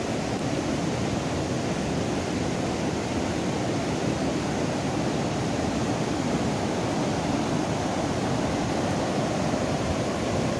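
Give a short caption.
River water rushing over rocks in shallow rapids: a steady, even rush.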